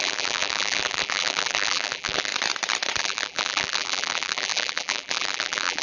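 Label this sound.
firework fountain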